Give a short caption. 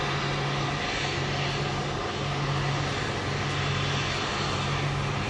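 Airbus A330 jet engines at taxi power: a steady, even rush, with a low hum that comes and goes underneath.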